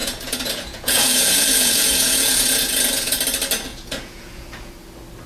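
Plastic spinner on a BeanBoozled tin lid being spun, its pointer clicking. The clicks run fast and get louder about a second in, then slow and fade over the last couple of seconds.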